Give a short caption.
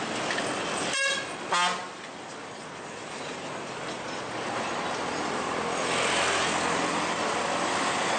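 Heavy diesel cargo trucks passing on a highway: steady engine and tyre noise.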